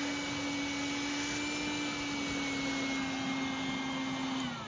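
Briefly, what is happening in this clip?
Shop vac motor running steadily with a high whine and rushing air.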